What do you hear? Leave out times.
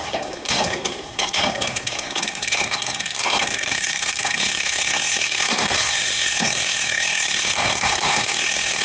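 Mountain bike drivetrain turning in a work stand: the new chain running over a Garbaruk 12-speed cassette and red jockey wheels with a steady rattle, broken by sharp clicks as the rear derailleur shifts across the cogs. It is a shifting test after installation, and the shifting is going pretty well.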